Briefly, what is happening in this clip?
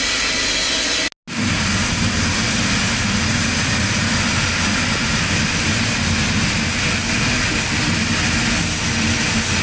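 Roller-die wire drawing machine running: a steady mechanical whir and hiss from its spinning capstans and roller dies, with a few faint high whining tones.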